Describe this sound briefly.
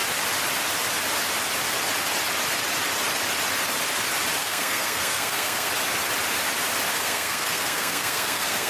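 Chitrakoot Falls, a very wide waterfall on the Indravati River in heavy flow, making a steady, unbroken rush of falling water.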